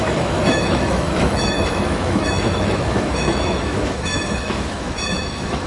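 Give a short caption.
Train running on rails and slowing down: a steady rumble of wheels on track.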